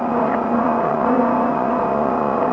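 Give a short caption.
Trophy Truck's race engine running at steady revs at cruising speed, heard from inside the cab.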